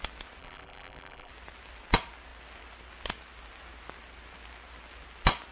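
Pistol being dry-fired ('snapping in'): sharp metallic clicks of the action with no shot. Four clicks: a faint one just after the start, a loud one about two seconds in, a softer one about three seconds in and another loud one about five and a half seconds in.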